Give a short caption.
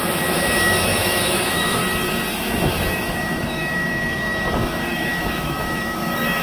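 Airbus A321neo jet airliner running steadily: a constant high whine over a low rumble, with a couple of brief knocks.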